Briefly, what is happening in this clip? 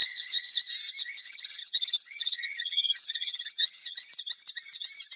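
A bird of prey calling.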